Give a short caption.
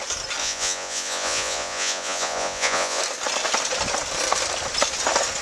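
A bicycle rattling and clattering as it rolls over a rough murram (laterite dirt) road: a dense, continuous run of small clicks and crunches.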